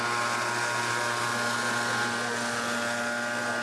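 A steady mechanical drone from a motor: a low hum with several higher steady tones above it, unchanging in pitch and loudness.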